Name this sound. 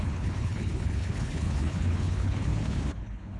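car engine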